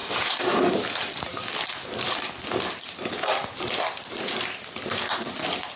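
Hands squeezing and kneading cubes of butter with sugar and raw egg in a glass mixing bowl for shortcrust dough: irregular wet squishing and small clicks, with one sharper tap about three and a half seconds in.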